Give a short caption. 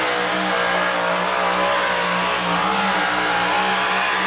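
Supercharged engine of a two-wheel-drive pulling truck at full throttle, dragging a weight-transfer sled.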